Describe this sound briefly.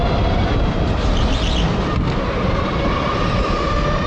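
Electric go-kart's motor whining, its pitch rising and falling as the kart speeds up and slows, over a steady rumble of wind and tyre noise, with a few short high squeals.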